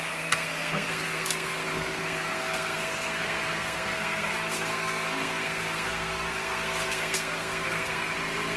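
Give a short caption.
Steady electrical hum of kitchen machinery, a few constant tones with no rise or fall.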